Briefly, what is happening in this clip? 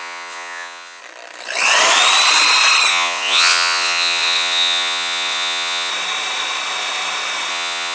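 Corded electric drill spinning a wire brush against a Model T magneto field coil's flat copper winding strip, scrubbing it clean.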